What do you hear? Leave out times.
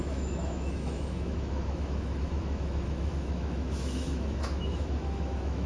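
Cabin sound of a 2008 New Flyer D40LF diesel city bus under way: a steady low drone of engine and road noise with a few knocks and rattles.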